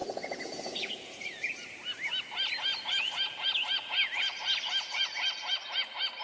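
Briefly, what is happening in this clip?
Birds chirping and calling: a busy mix of short whistled chirps and fast repeated trills.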